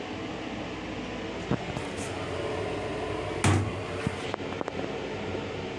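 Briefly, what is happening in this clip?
Steady hum of a commuter rail car's ventilation and running noise in a small lavatory.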